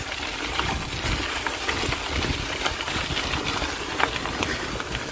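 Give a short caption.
Bicycle rolling over a rough road of gravel and loose stones: tyres crunching and rattling, with a few small clicks. Wind rumbles on the microphone.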